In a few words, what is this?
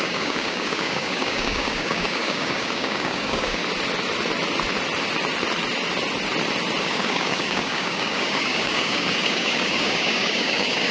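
rain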